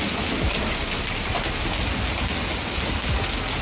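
Rain mixed with hail falling steadily: a dense, even hiss with scattered sharp ticks of hailstones striking the ground and roofs.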